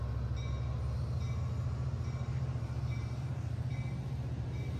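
Amtrak California F59PHI diesel locomotive and its bilevel passenger cars rolling along a station platform: a steady deep diesel rumble with wheel and rail noise. Over it, a locomotive bell rings at an even pace, a little faster than once a second.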